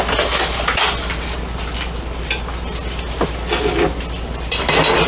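Spoon clinking and scraping against a mixing bowl while stirring a sticky batter: a few scattered clinks, the loudest about a second in, and a short cluster of scrapes and clinks near the end.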